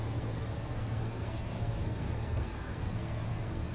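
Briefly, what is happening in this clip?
Boeing 747 cabin noise while taxiing: a steady low engine hum heard through the cabin.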